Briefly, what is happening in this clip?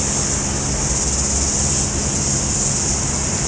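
Light propeller aircraft flying overhead: a steady engine drone made of several low humming tones, over a constant high-pitched hiss.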